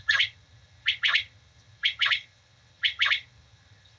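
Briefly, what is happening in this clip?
Quail (batair) calling, used as a lure for quail hunting.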